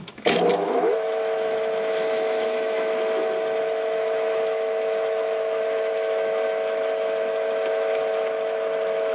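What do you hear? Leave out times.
A few clicks and knocks.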